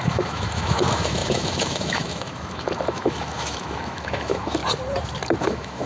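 Muscovy ducks splashing and dabbling in a shallow tub of water: small irregular splashes and sloshes, with a sharper splash about five and a half seconds in.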